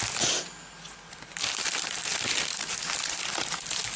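Plastic mailing pouches crinkling as they are handled: a short burst of crinkling, a pause of about a second, then dense crinkling.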